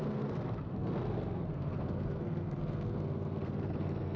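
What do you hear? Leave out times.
Race boat engines running hard at speed, heard from on board. The engine note holds steady but dips and climbs in pitch a couple of times.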